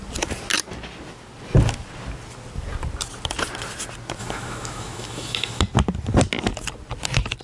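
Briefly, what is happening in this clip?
Handling noise from a hand-held camera being moved and re-aimed: irregular knocks, bumps and rubbing on the microphone.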